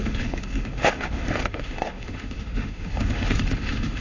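Inside the cabin of a vehicle driving on a rough dirt road: a steady low rumble of engine and tyres, with frequent short knocks and rattles from the body jolting over the ruts.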